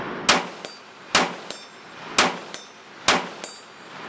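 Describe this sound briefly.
AR-15 rifle with a 16-inch Dynamic Defense Development Romeo barrel and rifle-length gas system, firing single .223/5.56 shots at steel plates.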